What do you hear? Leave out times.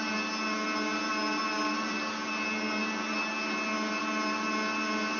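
Electric meat grinder's motor running steadily as it grinds horseradish root through its finest plate, with a steady whine.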